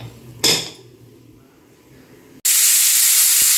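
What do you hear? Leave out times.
Prestige pressure cooker whistling.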